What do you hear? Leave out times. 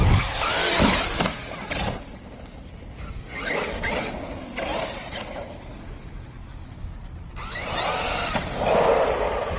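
Large 8S brushless electric RC monster truck being driven hard over loose dirt and wood chips: repeated bursts of motor whine rising and falling as it accelerates and lets off, with wind on the microphone.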